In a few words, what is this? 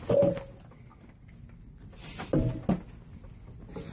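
braiding strands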